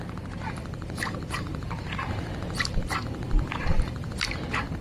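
Baitcasting reel being cranked, a fast, fine, even ticking that stops about halfway through, with scattered sharp clicks and snaps of rod and line as a jerkbait is worked.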